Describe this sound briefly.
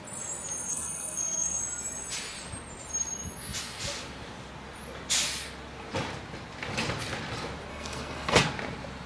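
Garbage truck's diesel engine running as it drives along the street.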